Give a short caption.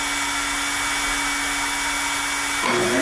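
A CNC machine's trim router and its dust-extraction vacuum starting up and running.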